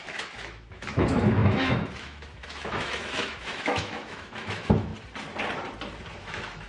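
Kitchen handling noises: a plastic package crinkling and rustling, with irregular clicks and knocks of items on the counter, busiest about a second in.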